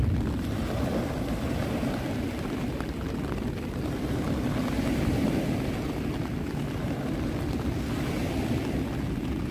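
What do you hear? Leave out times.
Ocean surf.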